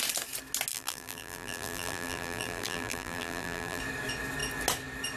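Hard plastic of a surprise egg being handled and its wrapper band peeled: a few light clicks and crackles in the first second, then one sharp plastic snap near the end as the shell is worked open.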